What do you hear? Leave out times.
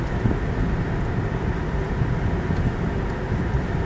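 A car driving through a road tunnel: steady low rumble of road and engine noise.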